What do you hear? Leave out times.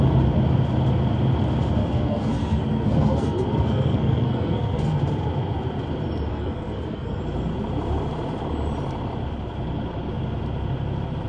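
Caterpillar C9 ACERT diesel engine of a 2004 Neoplan AN459 articulated bus, heard from the rear seats inside the bus.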